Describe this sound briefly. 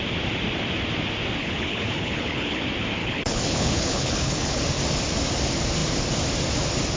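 Steady rush of fast-flowing water, a mountain river or waterfall.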